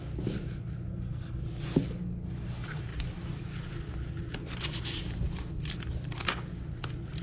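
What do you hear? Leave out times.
Handmade books and journals being handled and tipped forward.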